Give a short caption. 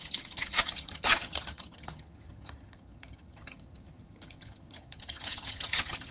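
Plastic wrapping being torn and crinkled by hand as a sealed box of trading cards and its card packs are opened, in irregular crackling bursts.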